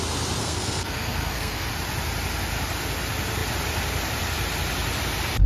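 Steady, even rushing hiss of rain and falling water. About five seconds in it cuts sharply to the louder low rumble of a car's engine and road noise, heard from inside the cabin.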